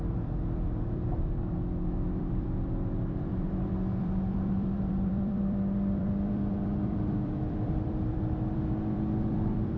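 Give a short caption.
Inside the cabin of a Toyota Corolla 1.6 Valvematic at motorway speed: the four-cylinder petrol engine's steady drone mixed with tyre and wind noise.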